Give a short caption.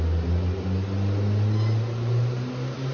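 Turbocharged 8-valve engine of a VW MK3 Golf GTI running at a steady speed whose pitch steps up a few times.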